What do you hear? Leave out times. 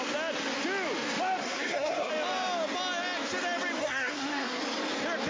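Several USAC midget race cars racing on a dirt oval. Their engines overlap as a loud, continuous sound, each pitch repeatedly rising and falling as the cars throttle up and back off through the corners.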